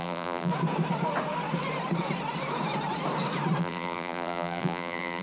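Electric motors and gears of 1/10-scale RC rock crawlers whining as they drive through sand, the pitch wavering up and down with the throttle. Several short clicks and knocks come through along the way.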